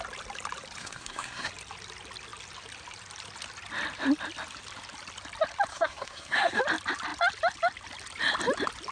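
Shallow mountain creek trickling over stones. About four seconds in, and more densely from the middle on, come bursts of splashing and gurgling as a man dips his face into the water to drink.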